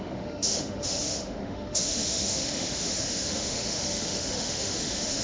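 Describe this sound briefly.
Paint booth extraction running with a steady rumble.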